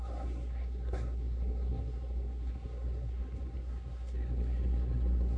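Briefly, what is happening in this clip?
Several people's voices talking over a steady low rumble, with no drumming.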